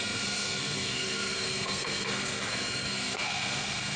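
Automated small-bottle filling, sealing and capping machine running with a steady hum made up of several held tones. A few light clicks come around the two-second mark, and a sharper click follows about three and a half seconds in.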